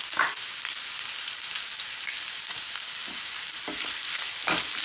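Minced ginger and garlic with dried red chillies sizzling in hot oil in a non-stick frying pan, a steady hiss. A few short scrapes and clicks come from a silicone spatula stirring the pan.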